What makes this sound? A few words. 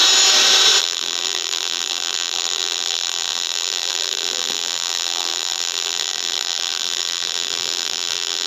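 wall sander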